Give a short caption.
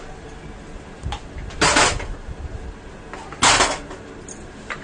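Aluminium pressure cookers being set down one after another on a gas stove's burner grates.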